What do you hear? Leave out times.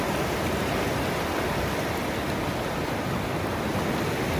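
Ocean surf.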